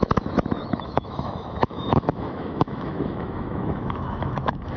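Consumer firework going off on the ground: a fast run of sharp cracks and pops that thins out after about three seconds.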